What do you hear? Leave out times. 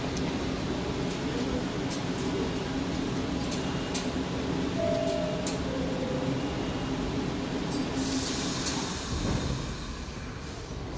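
New York City subway train, R62A cars, at a station platform.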